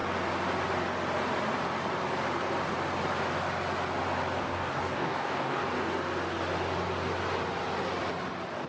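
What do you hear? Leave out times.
Steady, loud engine drone with a low hum, echoing through the ferry's enclosed steel car deck.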